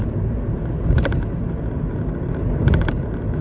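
Steady low rumble of a car heard inside the cabin, with a couple of faint clicks.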